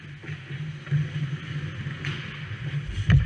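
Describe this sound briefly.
Ice hockey play heard from inside the goal net: skate blades scraping and carving the ice in swelling passes, with several sharp knocks from puck and sticks. A steady low hum runs underneath.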